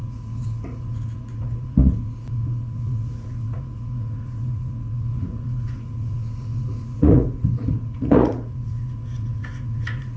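Crossbow parts handled on a tabletop: a knock about one and a half seconds in, then two louder knocks about a second apart in the second half and a few light clicks, over a steady low hum.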